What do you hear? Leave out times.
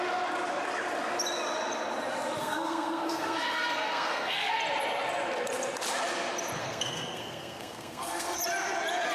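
Futsal play echoing in a sports hall: the ball being kicked and bouncing on the wooden court amid players' and spectators' shouts.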